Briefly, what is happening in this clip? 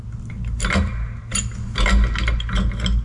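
Metal hand-tool work on a tractor PTO housing: bolts, a tool plate and small parts clinking and scraping as a puller is fitted to compress the housing for snap-ring removal.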